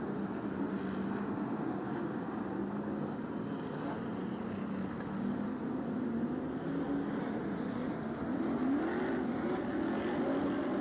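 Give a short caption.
A pack of BriSCA F1 stock cars' V8 engines running together on the oval, loud and continuous, the engine notes rising and falling as the cars accelerate and lift around the bends.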